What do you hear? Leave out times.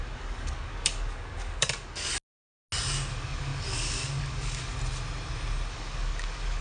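A steady low rumble in the background, with scattered small clicks and taps of hands and a screwdriver working the metal hinges of a laptop screen assembly.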